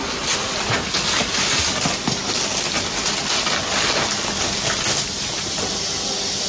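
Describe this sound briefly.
Thin plastic bin bags crinkling and rustling in quick bursts as kittens scramble and pounce on them.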